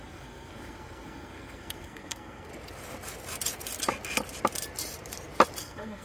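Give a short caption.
Cleaver cutting through the crisp skin of a roasted pork head.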